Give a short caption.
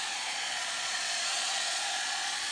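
Hand-held hair dryer blowing steadily on a freshly painted leather seat, a constant rush of air with a faint motor whine, drying the coat of leather paint before the next coat goes on.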